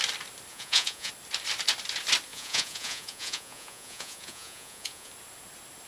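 A puppy playing with a knotted rope toy on a quilted blanket: a quick, irregular run of rustles and soft clicks from the toy and its paws for the first few seconds, then only a few scattered clicks.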